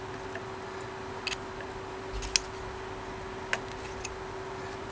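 A few faint, sharp ticks and clicks of small metal hotend parts being handled as a 3D printer nozzle is threaded by hand into its heater block, over a steady faint hum.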